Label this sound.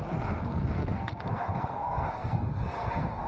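train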